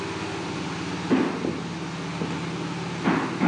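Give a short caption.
Construction-site machinery running steadily: a droning hum of several even tones.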